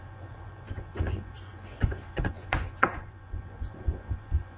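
Computer keyboard being typed on: scattered short key clicks and thuds at an uneven pace, over a steady low electrical hum.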